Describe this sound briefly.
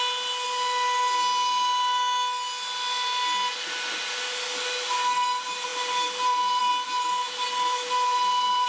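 Electric wood router running with a steady high whine, cutting wood with a rough rasping noise that swells and eases as it is fed around the edge of a guitar body.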